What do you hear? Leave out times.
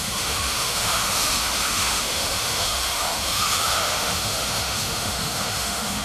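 Ignited pressurised hydrocarbon release from a pipe burning as a jet fire: a loud, steady rushing noise.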